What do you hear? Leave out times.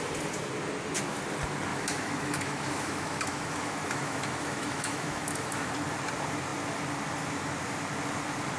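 Steady mechanical hum throughout, with scattered light clicks and clinks of metal parts and tools being handled at a vehicle's front wheel hub.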